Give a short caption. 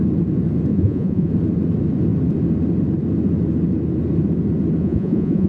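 Steady, loud cabin noise of a WestJet Boeing 737 climbing after takeoff, heard inside the cabin: an even, deep rumble of the jet engines and rushing airflow, unchanging throughout.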